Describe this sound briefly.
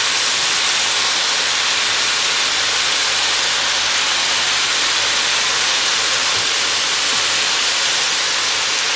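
Spinach and broccoli sizzling and steaming in a hot frying pan: a steady hiss.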